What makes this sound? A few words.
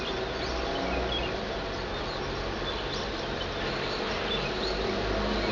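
birds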